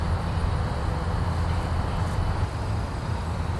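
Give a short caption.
Outdoor ambience: a steady low rumble with a faint, high insect-like trill.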